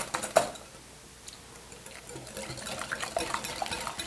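Milk poured faintly into a mixing bowl, with a few small clicks of kitchenware.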